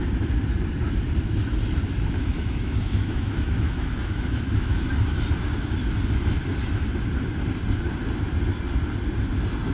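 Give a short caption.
Freight train of covered hopper wagons rolling past at steady speed.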